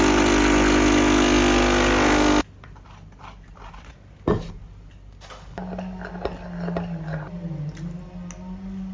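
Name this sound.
espresso machine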